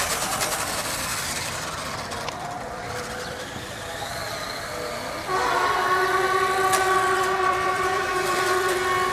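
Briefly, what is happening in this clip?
Electric motor of an Irontrack MX400 1/4-scale RC motocross motorcycle whining, its pitch rising and falling as the throttle is worked and the bike speeds up and slows.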